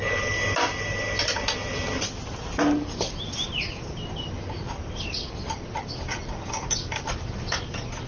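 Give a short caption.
Metal hand tools clicking and clinking against a motorcycle's front brake caliper as the caliper is unbolted from the fork.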